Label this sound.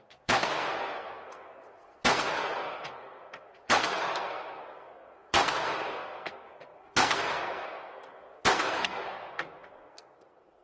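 pistol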